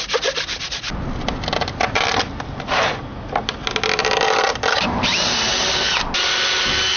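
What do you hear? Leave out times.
A sequence of workshop sounds on a painted plywood panel. It opens with quick strokes of hand sanding with a sanding block.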